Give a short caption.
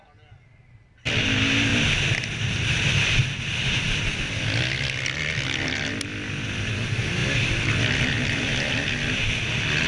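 Motocross bike engine ridden hard on a dirt track, revving up and down repeatedly through the throttle and gear changes, heard from a helmet-mounted camera with wind noise over the microphone.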